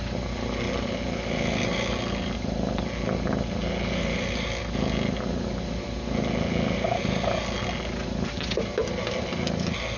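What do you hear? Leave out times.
Kitten purring steadily, the purr swelling and fading with each breath.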